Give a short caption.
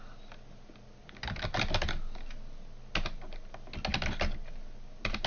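Computer keyboard being typed on in quick, irregular runs of keystrokes with short pauses between.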